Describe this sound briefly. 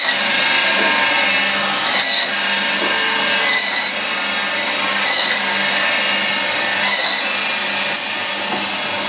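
Meat band saw running steadily.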